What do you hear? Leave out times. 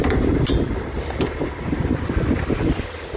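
Wind buffeting the microphone in an uneven low rumble.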